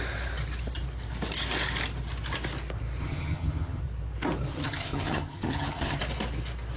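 Paper sheets and thin cardboard rustling and shuffling as they are handled and sorted in a box, with one sharper tap about four seconds in.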